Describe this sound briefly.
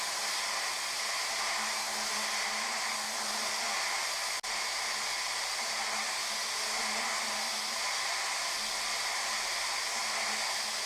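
Okuma GENOS M560-V vertical machining center hard-milling S7 tool steel hardened to 56 Rc. The 15,000 rpm spindle and small end mill make a steady high whir and hiss as they take a Z-level roughing pass with 0.002" stock left.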